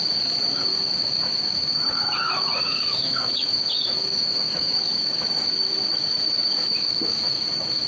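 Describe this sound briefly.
Insects droning steadily in one unbroken high-pitched note.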